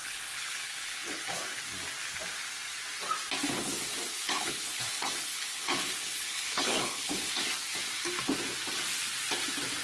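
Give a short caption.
Sliced bamboo shoots frying in a metal wok with a steady hiss.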